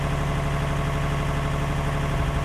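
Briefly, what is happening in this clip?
Deutz DX tractor's air-cooled diesel engine running steadily under hydraulic load while the tipping cylinder lifts a dump trailer bed.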